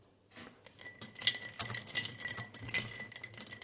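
Ice cubes clinking and rattling against a drinking glass as a temperature sensor probe is stirred through ice water, a run of small sharp clicks starting about a second in.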